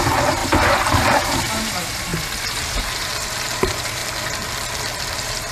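Coated beltfish strips frying in hot oil in a pan: a steady sizzle, busier in the first second or so, with a single sharp click about four seconds in.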